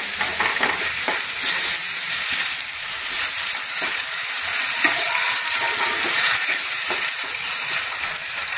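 Chopped vegetables with sauces sizzling in a kadai, a steady frying hiss, while a wooden spatula stirs and scrapes through them in irregular strokes.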